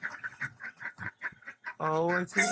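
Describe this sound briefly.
Domestic chickens clucking, a quick stream of short calls.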